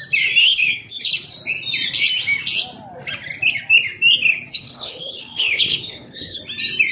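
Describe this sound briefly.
Oriental magpie-robin singing a long, fast, unbroken run of varied high whistles, chirps and sharp chips.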